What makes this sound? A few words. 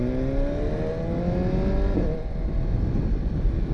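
motorcycle engine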